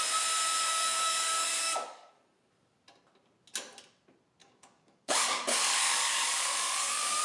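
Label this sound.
power tool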